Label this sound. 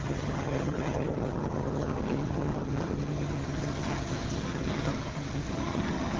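wind noise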